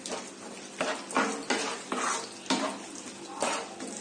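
A spoon stirring and scraping thick onion-tomato masala gravy in a kadai as garam masala is mixed in, over a sizzle from the pan. Several sharp knocks of the spoon against the pan are heard, the loudest about one and a half seconds in.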